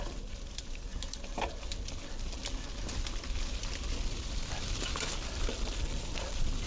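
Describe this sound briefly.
Nakamura 730 LTD mountain bike ridden over a rough, wet trail: the chain and frame rattle with many sharp clicks and knocks as it goes over roots, over the tyres' noise on mud and a low rumble on the microphone.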